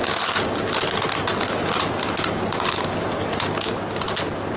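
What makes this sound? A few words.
puzzle cube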